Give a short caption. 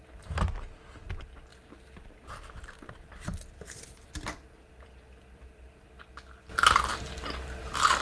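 Close-miked biting and chewing of crispy fried chicken.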